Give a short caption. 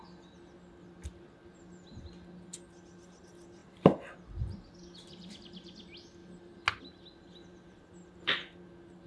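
Kitchen knives cutting meat and knocking on wooden cutting boards: irregular sharp knocks and taps, a few of them much louder. Birds chirp in the background.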